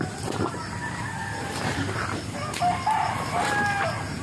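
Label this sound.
rooster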